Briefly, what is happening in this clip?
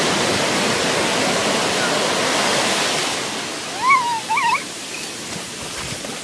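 Surf washing in over shallow sand, a steady rushing that swells and eases as the waves come in and draw back.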